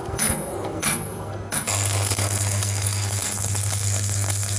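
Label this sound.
arc welder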